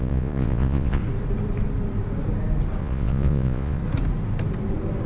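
Computer keyboard typing: scattered, irregular key clicks as a short entry is keyed in, over a steady low background hum.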